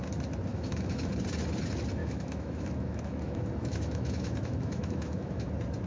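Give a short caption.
Road vehicle in motion heard from inside, a steady low rumble of engine and tyre noise.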